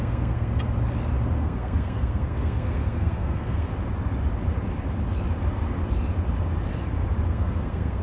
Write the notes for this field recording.
Recorded with 4060s hanging from the guard rail at the lookout point of this reserve.. the harbour and city are a bustling backdrop to this beautiful location - DPA 4060s, custom preamps, H4n